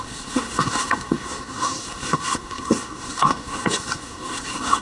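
A cleaver slicing raw pork, its blade knocking on a round wooden chopping block in a series of irregular sharp knocks. The loudest comes about three and a half seconds in.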